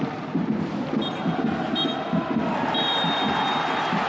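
Referee's whistle blown three times, two short blasts and then a long one near the end: the full-time whistle ending the match. Steady stadium crowd noise runs underneath.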